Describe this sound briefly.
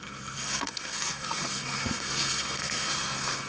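Footsteps through brush and over loose rock, with irregular sharp clicks and knocks of stones and carried gear clinking.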